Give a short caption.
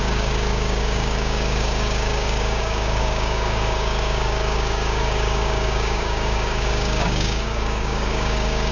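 The engine of an EGN EG360 mini skid steer running steadily.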